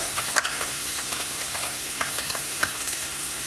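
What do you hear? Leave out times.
Shredded meat, bell peppers, onions and mushrooms sizzling in oil in a pot on a stovetop, a steady frying hiss.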